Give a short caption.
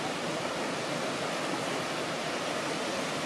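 Hot spring water rushing along wooden troughs and cascading into a pool: a steady rushing.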